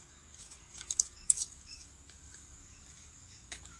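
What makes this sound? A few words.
clicks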